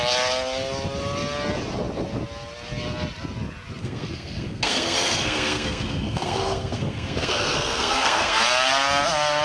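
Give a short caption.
Two-stroke racing scooter engines revving hard, the pitch climbing through each gear and dropping at each change, as several scooters pass in turn.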